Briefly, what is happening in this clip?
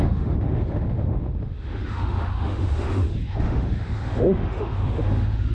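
A motorcycle being ridden on a wet road, heard from a camera on the bike: a steady engine drone under wind and tyre noise.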